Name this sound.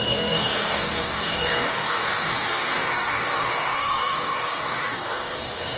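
table saw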